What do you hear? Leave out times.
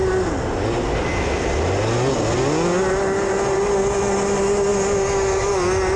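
Racing kart engine heard onboard, held at high revs with a couple of quick dips and climbs back as the throttle is lifted and reopened.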